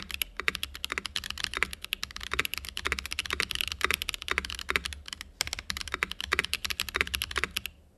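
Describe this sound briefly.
Typing on an Ikki68 R2 custom mechanical keyboard with stock Boba U4T tactile switches on an aluminium plate and Domikey ABS keycaps: a fast, dense run of keystrokes.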